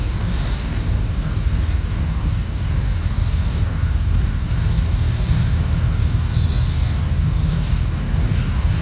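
Small birds calling in short, high, trilled chirps, several times, with the brightest call about two-thirds of the way in, over a steady low outdoor rumble.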